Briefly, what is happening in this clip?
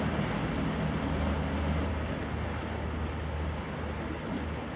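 Motor cruisers passing close on a canal: a steady low engine hum under the rushing wash of their bow waves and wake.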